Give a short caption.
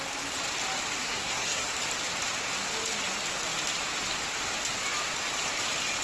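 Heavy rain falling steadily on corrugated tin roofing and sheet-metal walls, with runoff pouring off the roof edge: a constant even hiss full of fine, sharp drop impacts.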